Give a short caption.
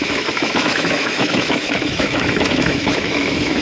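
Mountain bike rolling over rocky slickrock trail: tyres rumbling over the rock and the bike rattling with a dense run of irregular clicks and knocks.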